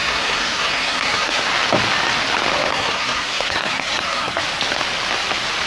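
Steady rain falling on floodwater: a constant hiss, broken by frequent sharp, irregular taps of single drops.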